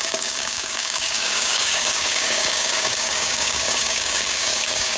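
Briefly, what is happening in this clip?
Raw chicken thighs sizzling in hot oil in a non-stick pan.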